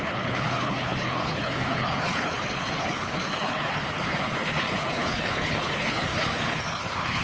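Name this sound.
fire truck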